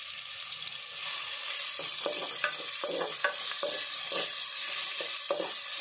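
Sliced onions sizzling in hot coconut oil in a clay pot, a steady hiss. From about two seconds in, a wooden spatula stirs them, with a run of short scrapes and knocks against the pot.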